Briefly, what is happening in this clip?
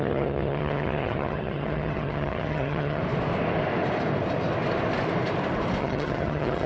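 Airbus A350-900's Rolls-Royce Trent XWB jet engines running at low taxi thrust as the airliner turns onto the runway.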